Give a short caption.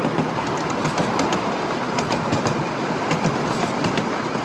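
Small-gauge steam locomotive's whistle blowing a chord of several notes in four blasts, long, long, short, long, the pattern of the standard road-crossing signal.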